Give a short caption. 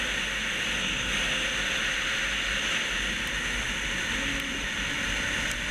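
Steady wind rush over a helmet-mounted camera on a moving motorcycle, with the motorcycle's engine faintly underneath, its pitch rising and falling gently as the rider changes speed.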